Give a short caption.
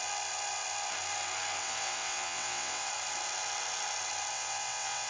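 An electric chainsaw chain sharpener running with a steady motor whine as its grinding wheel grinds the tops of the chain's rakers (depth gauges) flat.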